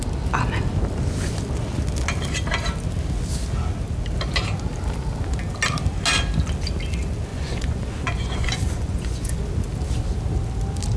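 Spoons clinking and scraping against bowls at irregular moments as people eat, over a low steady room hum.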